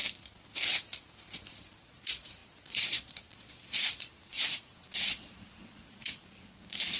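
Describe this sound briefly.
Plastic clicking and short scraping rattles as a LEGO Technic gearbox is shifted by hand through its gears with a beam lever, in irregular bursts.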